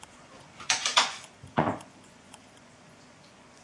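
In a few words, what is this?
cat paws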